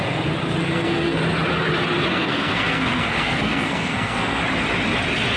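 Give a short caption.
Roadside traffic: the steady noise of vehicle engines running on the street, with a blue truck, motorcycles and motorized tricycles in view.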